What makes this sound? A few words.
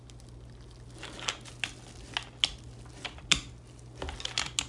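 plastic film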